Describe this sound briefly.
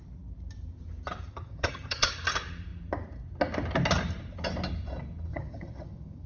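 Metal parts of a prototype aircraft wheel jack clinking and clanking as they are handled and fitted together.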